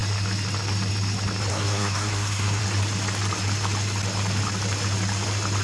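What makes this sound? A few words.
boiling sauce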